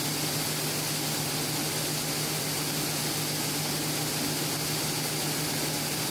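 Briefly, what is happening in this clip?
Seed-processing machine running steadily: a continuous mechanical whirr and hiss.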